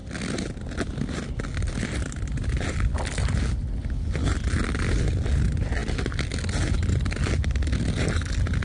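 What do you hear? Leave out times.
Footsteps crunching in deep snow, one step after another without a steady rhythm.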